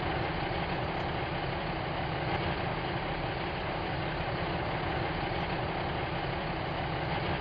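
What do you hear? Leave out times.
An engine idling steadily: a constant, even mechanical rumble with a few brief small swells in level.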